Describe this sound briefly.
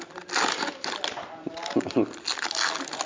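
Trading-card pack wrappers crinkling and tearing as they are opened by hand, in irregular bursts of crackle.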